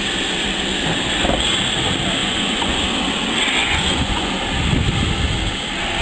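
Steady rushing hiss of steam from the standing LNER B1 4-6-0 steam locomotive 61306 Mayflower, with low, uneven rumbles of wind on the microphone coming in about four and a half seconds in.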